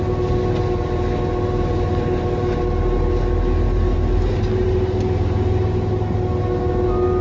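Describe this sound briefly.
Cat 299D3 XE compact track loader's diesel engine running hard with the HM418C mulcher head spinning, a steady whine over the engine's rumble while mulching brush.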